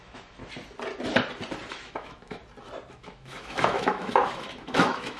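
A plastic smoke detector head and mounting base are handled and lifted out of a cardboard box: rustling with irregular clicks and light clatters.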